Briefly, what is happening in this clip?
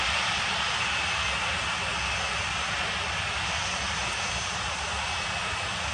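Boeing 737-900ER's twin CFM56-7B27 turbofan engines at taxi power.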